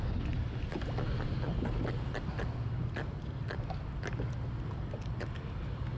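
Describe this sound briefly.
Strong wind buffeting the microphone in a steady low rumble.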